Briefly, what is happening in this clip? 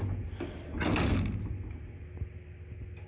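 Elevator hoistway door hardware clunking as the door's interlock and roller assembly is pushed and slid by hand. There is a series of sharp metal knocks.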